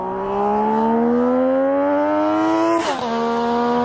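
Triumph Daytona 675's inline three-cylinder engine accelerating, its pitch rising steadily, then dropping sharply about three seconds in as it shifts up a gear and running on steadily.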